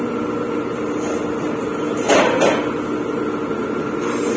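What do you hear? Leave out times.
Truck-mounted borewell drilling rig running steadily with a hum of several held tones, and two sharp knocks.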